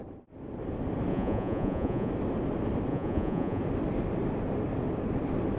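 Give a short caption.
Honda VFR800's V4 engine under way on the road.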